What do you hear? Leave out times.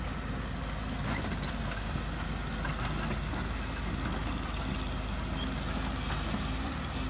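JCB tracked excavator's diesel engine running steadily as it digs, with several sharp knocks and clanks from the steel bucket striking stone rubble.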